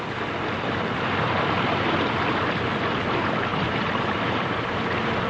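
A steady rushing noise with no clear pitch, swelling slightly and easing off again.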